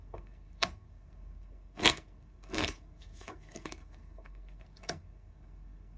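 Tarot cards being handled on a table: a handful of short card snaps and slides as cards are drawn and laid down. The sharpest snap comes about two seconds in, followed by a short swish.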